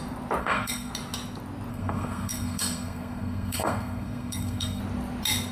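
Chopsticks tapping and clicking against a bowl while raw cubed pork is stirred in its salt-and-pepper marinade: a handful of irregular sharp clicks.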